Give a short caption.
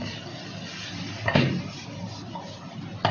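Wooden spatula stirring and scraping chicken and vegetables in a granite-coated frying pan, over a steady sizzle. Two sharp knocks against the pan.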